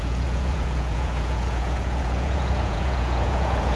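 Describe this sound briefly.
Narrowboat engine idling steadily with a low hum, under the rushing of water pouring out through the lock paddles below the gates as the lock empties.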